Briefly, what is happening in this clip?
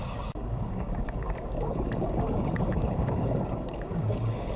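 A scuba diver's regulator breathing, heard underwater.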